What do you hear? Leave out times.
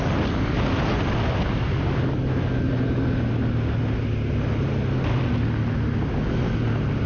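Polaris ATV engine running under way at riding speed, its pitch stepping up and down as the throttle changes, with wind noise on the microphone.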